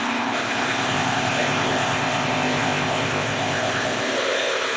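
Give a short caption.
A GX35-type four-stroke brush cutter engine running while trimming grass, its pitch wavering.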